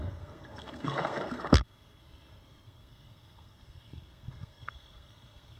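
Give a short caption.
Paddle strokes in the calm water of a flowage, with splashes and drips.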